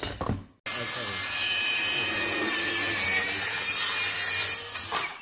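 Compact 20-volt cordless circular saw with a 5.5-inch blade cutting through a thin board: a loud, steady high motor whine over the cutting noise that begins suddenly about half a second in, runs for about four seconds, then winds down. Just before the cut, a brief sound falling in pitch.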